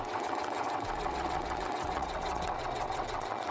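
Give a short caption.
Electric sewing machine running steadily, stitching through fabric with a rapid even chatter of the needle.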